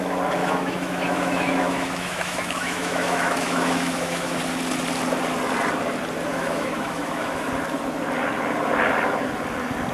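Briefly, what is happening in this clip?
A young German shepherd splashing and wading through a shallow river as it fetches a stick.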